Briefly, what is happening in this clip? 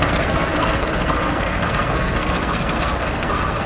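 Diesel-electric locomotive running light along the track, its engine and wheels on the rails growing steadily fainter as it moves away.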